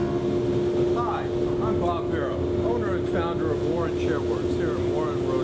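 Steady drone of running shop machinery with one constant hum, under a man talking.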